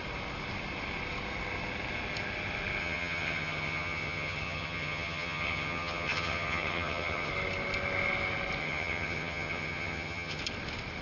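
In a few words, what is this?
distant engine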